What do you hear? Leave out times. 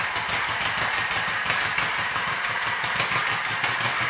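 2007 Honda Shadow Spirit's V-twin engine idling steadily.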